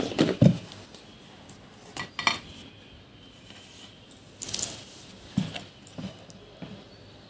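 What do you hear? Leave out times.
Dishes and a metal spoon being handled on a kitchen tray: scattered clinks and knocks.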